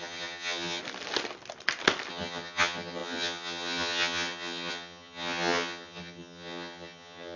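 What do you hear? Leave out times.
Clear plastic packaging wrap being pulled and torn off an office chair's armrest by hand, crinkling in irregular crackles.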